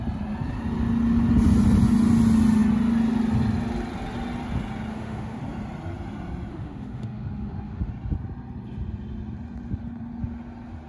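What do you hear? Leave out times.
Dennis Elite 6 refuse collection lorry driving away.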